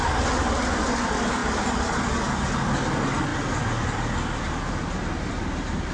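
Class 47 diesel locomotive 47635 idling, its Sulzer twelve-cylinder engine running with a steady low drone.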